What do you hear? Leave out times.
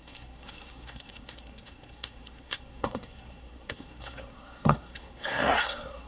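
Small irregular clicks and ticks of a screwdriver working screws and the plastic and metal parts of a radio's circuit board assembly as it is taken apart by hand.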